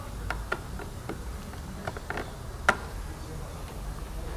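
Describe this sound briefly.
Scattered sharp plastic clicks and ticks from hands working the electrical connector and clips of a 2016 Chrysler 200's active grille shutter assembly.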